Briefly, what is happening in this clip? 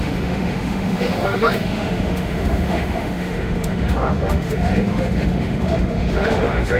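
Several people talking in the background over a steady low hum.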